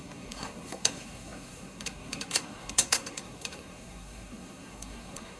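Scattered sharp clicks and ticks of a screwdriver and small metal and plastic parts being worked while screws are fitted to a dot matrix printer's print head, over a steady low hum.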